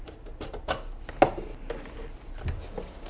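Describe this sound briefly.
Clicks, taps and light clatter from a car headlight's plastic housing, small screws and a screwdriver being handled on a steel workbench as the headlight is taken apart.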